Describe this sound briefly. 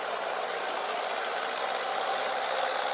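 Diesel tractor engine running steadily under load as the tractor churns through flooded paddy mud on cage wheels.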